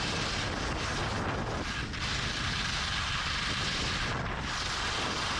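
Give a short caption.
Steady rush of wind over an action camera's microphone while skiing downhill at about 40–45 km/h, with the skis hissing over groomed snow and a faint steady whistle.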